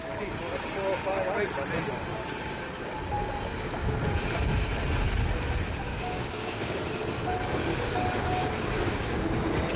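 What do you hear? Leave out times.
Alco RS11 diesel-electric locomotive approaching along the track, its engine and wheels growing steadily louder as it nears.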